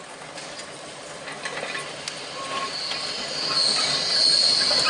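Manx Electric Railway car 9, an electric tram towing a works wagon, rolling slowly over curved track, its wheels clicking and grinding on the rails and getting louder as it approaches. About three seconds in a high metallic squeal from the wheels starts and keeps up to the end.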